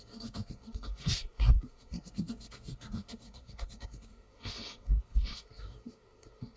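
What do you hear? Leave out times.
Graphite pencil scratching on paper in irregular shading strokes, with a few louder scrapes and several low bumps from the hand and pencil pressing on the sheet.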